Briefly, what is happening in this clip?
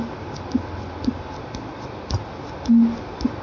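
Oppo Reno 8 5G's vibration motor buzzing in short low pulses, over a dozen at irregular intervals, each one the haptic confirmation of a finger touch as the in-display fingerprint sensor records a new fingerprint.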